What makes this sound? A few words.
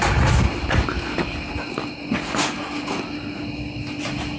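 human groan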